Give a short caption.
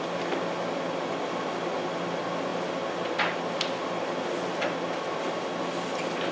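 Steady background hum and hiss of running room machinery, with scattered light clicks and rustles as the pages of a Bible are turned and handled.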